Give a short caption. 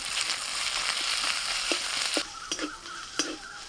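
Onions and freshly added ginger-garlic paste sizzling in hot oil in a kadai (wok), stirred with a metal spatula that clicks and scrapes against the pan.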